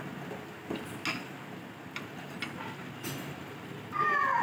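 Steel spoon clinking lightly against a steel pan a few times while sago simmering in milk is stirred. About three and a half seconds in, a louder short cry that falls in pitch.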